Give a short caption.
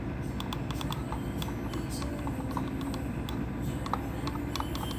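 Light, irregular clicks and taps of a thin metal composite spatula against a plastic typodont tooth as composite is pressed and shaped, over a low steady hum.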